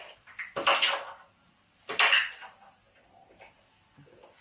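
Eggs being cracked into a glass baking dish: two sharp knocks of eggshell against hard kitchenware, about a second in and again a little over a second later, then only faint small clicks.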